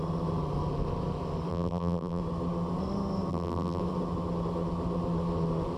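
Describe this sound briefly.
Blade 350 QX quadcopter's brushless motors and propellers humming steadily in a hover, heard from its own onboard camera. The pitch dips and rises briefly a few times as the motors correct.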